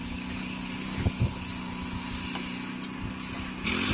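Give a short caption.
StrikeMaster gas-powered ice auger, a small two-stroke engine, drilling through lake ice.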